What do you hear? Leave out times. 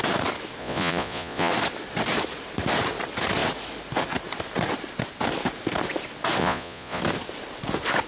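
Footsteps crunching through snow, a steady run of steps walking downhill.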